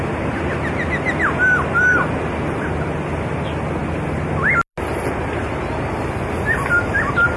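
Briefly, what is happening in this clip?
A songbird singing.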